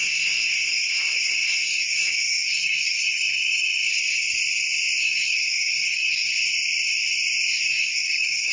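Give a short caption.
Steady chorus of night insects such as crickets, continuous throughout.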